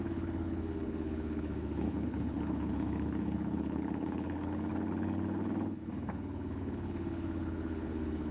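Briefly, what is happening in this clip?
Indian V-twin motorcycle engine on a roller dyno.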